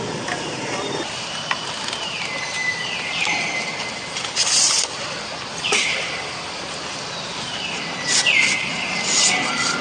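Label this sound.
animal calls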